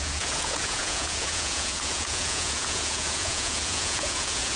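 Wind blowing over the microphone: a steady, loud rushing with a heavy low rumble.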